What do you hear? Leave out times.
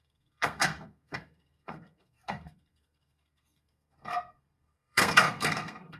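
Metal frying pans knocking and clattering as they are handled and set down on the stovetop's coil burners: a string of separate knocks.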